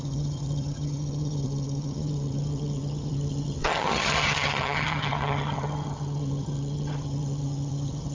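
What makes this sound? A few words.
rifle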